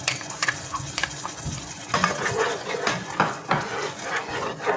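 Spoon stirring yogurt into a thick tomato masala gravy in a nonstick saucepan: irregular scraping and light knocks of the spoon against the pan, busier after about two seconds.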